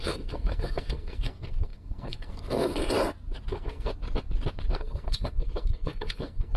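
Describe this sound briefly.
Close-miked eating sounds: wet chewing and mouth clicks throughout, broken by several loud slurps of noodles.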